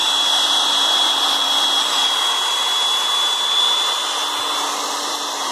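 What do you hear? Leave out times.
Hitachi SP18 electric polisher, a 180 mm, 100 V machine, running with no load: a steady high motor whine with fan rush.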